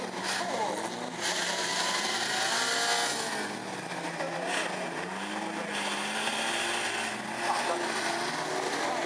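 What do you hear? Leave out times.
Several banger race cars' engines running together, a dense mix of notes rising and falling as they rev hard around a dirt oval.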